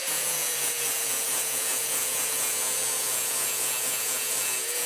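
Angle grinder with an abrasive disc grinding and smoothing a cut aluminum edge. The motor whine is steady, sagging slightly under load and lifting briefly near the end.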